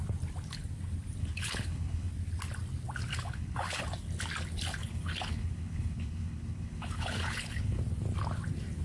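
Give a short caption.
Hands and bare feet stirring shallow muddy water, with irregular small splashes, drips and squelches of wet mud over a steady low rumble.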